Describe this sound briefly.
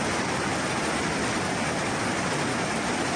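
Floodwater of the Kaveri River rushing over the rocky cascades of Hogenakkal Falls.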